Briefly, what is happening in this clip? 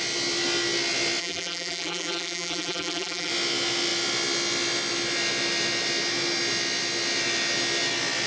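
Table saw running and ripping a pine 2x4 lengthwise to 3 inches.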